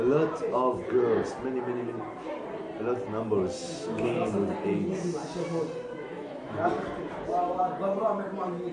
:jaramanah: :english teacher at skyline center: - sixteen
Syria